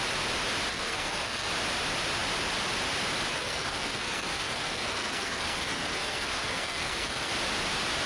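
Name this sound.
static noise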